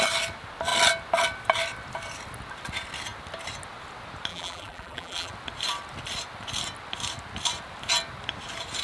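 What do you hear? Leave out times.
Repeated scraping strokes with a slight ring.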